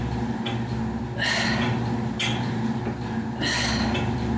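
A person's forceful breath exhalations, twice about two seconds apart, breathing out on each dumbbell lift during a side-plank exercise, over a faint steady hum.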